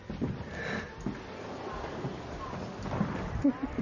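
Steady rushing noise of wind buffeting the microphone outdoors, with brief faint voice sounds about three seconds in.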